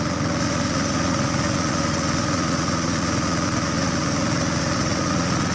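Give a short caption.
Boat's outboard motor running at a steady speed close by, an even, unchanging drone.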